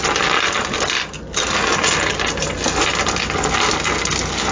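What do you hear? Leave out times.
Costume jewelry clinking and jingling as hands untangle a beaded bauble necklace from a metal chain necklace caught in it: many small metallic rattles and clicks.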